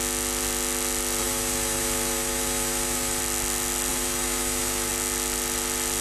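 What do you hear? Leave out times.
Steady low hum made of several constant tones.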